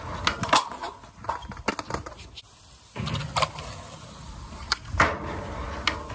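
Skateboard on a concrete ledge: sharp clacks of the board popping, hitting the ledge and landing, with wheels rolling on concrete in between. The clacks come in a scatter, the loudest right at the start, and the rolling rumble picks up again about halfway.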